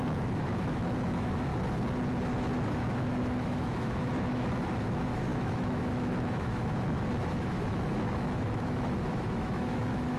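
Inside a JR West 103 series electric commuter train running at speed between stations: a steady rumble of wheels on rails, with a low hum that fades in and out.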